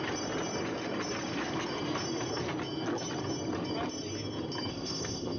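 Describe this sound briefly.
Miniature Cagney steam locomotive and its ride-on cars running along a backyard track. A steady loud clatter of wheels and running gear is dotted with small clicks, and thin high ringing tones sit over it.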